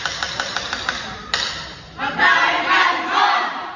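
A fast, even run of sharp beats, about six a second, then a sudden loud group shout of many young voices in the second half, like a cheer or battle cry.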